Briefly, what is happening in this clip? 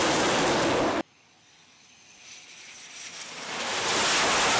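Very loud jet aircraft engine noise as carrier aircraft come in to land, heard in two edited takes.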